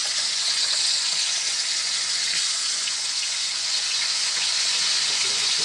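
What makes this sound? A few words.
frying fish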